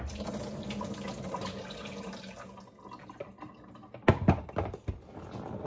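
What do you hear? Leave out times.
Salad-making sounds at a kitchen counter.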